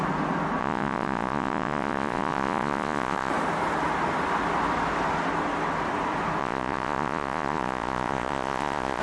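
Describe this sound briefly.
Steady vehicle noise of cars driving on a road, an even rushing sound with no revving or sudden events.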